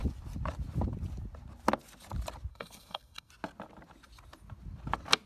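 Scattered plastic clicks and knocks as the electric motor and its plastic fan housing are handled and worked back into the plastic deck of a Bosch Rotak lawnmower, with the sharpest knocks about one and a half seconds in and near the end.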